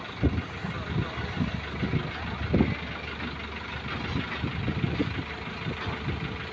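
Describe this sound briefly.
Heavy diesel engines of a JCB excavator and dump trucks running as the excavator works.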